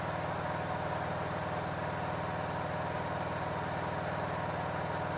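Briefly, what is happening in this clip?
Indesit front-loading washing machine on its spin cycle, the drum spinning at a constant speed: a steady, loud hum with a high whine over it, unchanging throughout.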